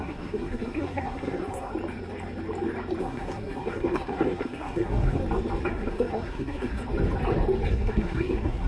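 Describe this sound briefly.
Koi sucking and slurping at the water surface as they feed from a hand, with continuous irregular splashing and gurgling of the pond water.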